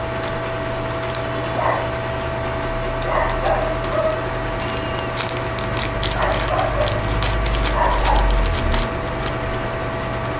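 Small scissors snipping and a thin black plastic mailer bag crinkling as it is cut open, faint, with a cluster of sharp clicks and rustles in the middle.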